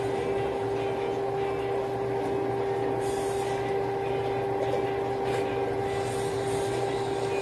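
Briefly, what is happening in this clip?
Steady hum at one constant pitch with even fan hiss from a running induction cooktop and its cooling fan. A few faint light taps of a spoon against a plastic cup come through over it.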